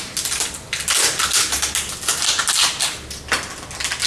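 Crinkly plastic lollipop wrapper and sticker packet crackling in the hands as they are unwrapped, in irregular bursts of sharp crackles.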